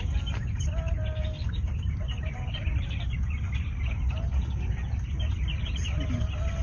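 Small birds chirping, many short high calls throughout, over a steady low rumble.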